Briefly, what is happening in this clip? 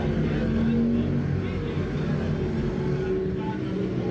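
Racing car engines running around a dirt oval.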